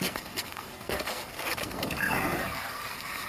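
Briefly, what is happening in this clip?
Knocks and footsteps on a small Gheenoe boat's deck as an angler scrambles up to a rod with a fish on.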